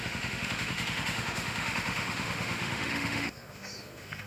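A small engine running close by with a rapid, even pulse, cutting off abruptly about three seconds in; birds chirp after that.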